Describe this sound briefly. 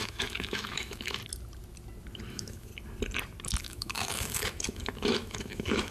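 Crunchy bites and chewing of food.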